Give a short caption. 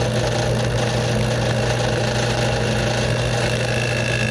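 Milling machine running, its spindle cutter milling the top of a wooden piano key, with a steady low motor hum.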